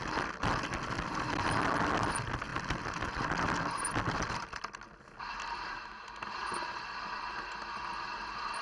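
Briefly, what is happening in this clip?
Mountain bike riding over a rough chalk-and-gravel track: the tyre rumbles and the bike and the camera mount rattle.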